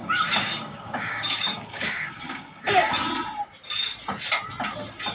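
Old single-cylinder 'New Shahi' diesel engine being turned over by hand at its flywheel before it fires, with irregular metallic clinks and knocks from the engine, about two a second, and short calls from the men pushing it.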